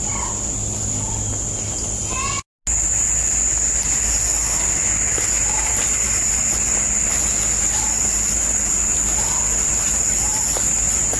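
Steady high-pitched chorus of insects in tropical forest, with a faint short rising call repeating about every second or so. The sound drops out completely for a moment about two seconds in.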